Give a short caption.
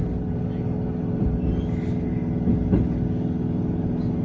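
Ride noise inside a moving JR East 651 series electric train: a steady low running rumble, with wheels clicking over rail joints now and then.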